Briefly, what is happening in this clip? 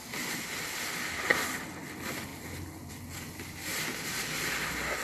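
A new car sponge heavy with soap foam being squeezed and kneaded by hand: wet squishing of lather that swells and eases.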